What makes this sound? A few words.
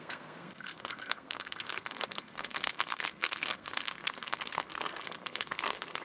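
crumbling cheese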